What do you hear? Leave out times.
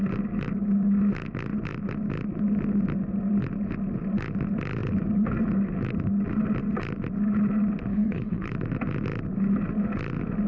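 Bicycle riding noise picked up by a camera on the moving bike: a steady low drone with frequent short rattles and knocks as it rolls over the pavement.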